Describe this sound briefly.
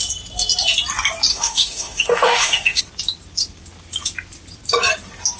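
Fried tofu being scooped out of hot oil with a slotted metal ladle and dropped into a ceramic bowl: oil crackling and dripping, with light clicks and taps of the pieces and ladle.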